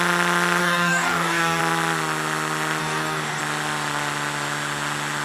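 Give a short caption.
The motor of a radio-controlled model glider running with a steady hum.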